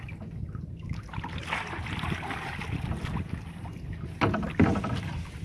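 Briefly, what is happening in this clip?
A wet fishing gill net being hauled over a boat's gunwale, with water splashing and dripping off the mesh.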